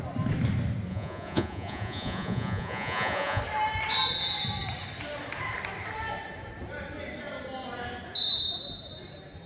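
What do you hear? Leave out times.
Basketball bouncing on a hardwood gym floor as players dribble and run, over voices and chatter echoing in a large gym.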